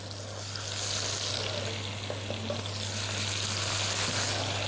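Entrecote slices sizzling as they fry in hot butter and oil in a stainless steel pan. The sizzle is a steady hiss that swells twice as more slices are laid into the fat.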